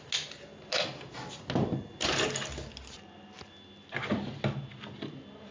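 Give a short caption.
A run of sharp clinks and knocks from hard objects handled on a front-loading washing machine's metal top.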